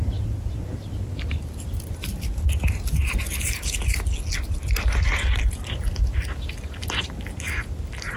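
A cat biting and chewing blades of fresh green grass: a run of small crunching bites that starts about one and a half seconds in, is busiest in the middle, and thins out toward the end.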